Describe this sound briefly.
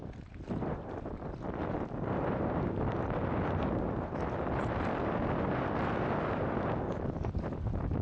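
Strong wind buffeting the microphone over choppy water splashing against a moving kayak's hull, in a storm. Scattered sharp ticks, like raindrops striking the camera, run through it.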